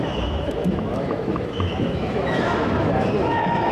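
Court shoes squeaking on the sports floor and a few sharp racket hits during a badminton doubles rally, over the chatter of a large hall; voices grow louder in the second half.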